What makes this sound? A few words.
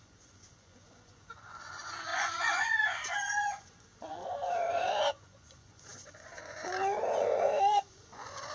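rooster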